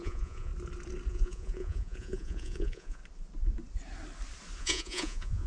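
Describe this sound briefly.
Boiling water from melted snow poured into a Nalgene bottle, the bottle's note rising steadily as it fills.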